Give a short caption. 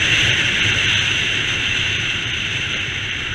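Mountain bike descending a rocky trail: wind rushing over the bike-mounted camera microphone, with the tyres and frame knocking and rattling over stones.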